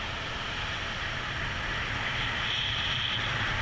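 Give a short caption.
Airflow rushing over the microphone of a paraglider pilot's camera in flight.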